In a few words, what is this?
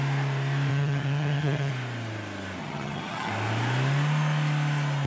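car engine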